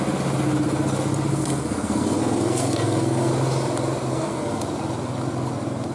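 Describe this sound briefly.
A vehicle engine runs with a low hum.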